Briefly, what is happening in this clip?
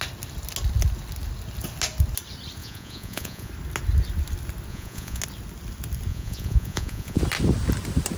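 Wood fire crackling in a small box-type fire pit, with irregular sharp pops and snaps over a low rumble.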